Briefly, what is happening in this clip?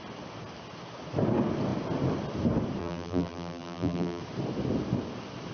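Heavy rain pouring steadily.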